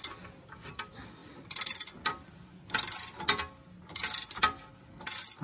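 Socket ratchet wrench clicking in about five short runs of strokes on a Tesla's front steering tie-rod end nut. The loose nut is being tightened because it caused the car's knock, but the ball stud turns with it instead of drawing tight.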